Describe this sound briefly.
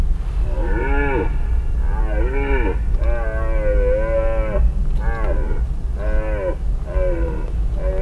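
Red deer stag roaring in the rut.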